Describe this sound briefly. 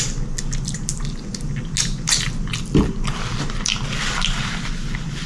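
Close-up chewing of crispy fried chicken, wet mouth sounds broken by many short crunches and clicks of the breading.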